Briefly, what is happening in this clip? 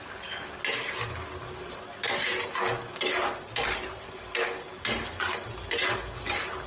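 A spatula scraping and knocking against a nonstick wok as pieces of liver are stirred into frying chili paste, with a light sizzle underneath.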